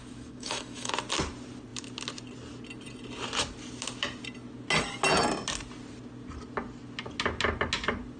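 Kitchen knife cutting through the hard rind of a spaghetti squash on a glass cutting board: a series of sharp clicks and knocks as the blade and squash strike the glass, loudest about five seconds in.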